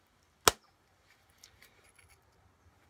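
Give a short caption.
Pressure flaking a stone point.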